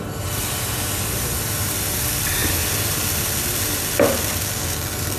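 Pancake batter sizzling in a hot greased frying pan: a steady hiss that starts just under half a second in as the ladleful of batter spreads in the pan. One short click about four seconds in.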